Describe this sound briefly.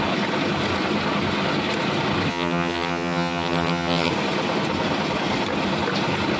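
Lift-type concrete mixer machine running steadily, its engine and turning drum making a continuous mechanical din.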